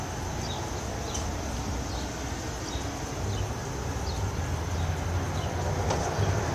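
Muffled rubbing and handling noise from a phone whose microphone is covered, with short high chirps, like small birds, every second or so.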